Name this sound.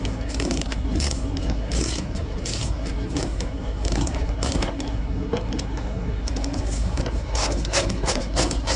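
ratchet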